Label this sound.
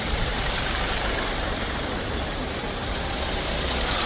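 SUV convoy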